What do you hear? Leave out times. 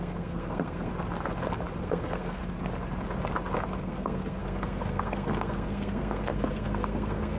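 Fiat Panda Cross engine running steadily at low speed.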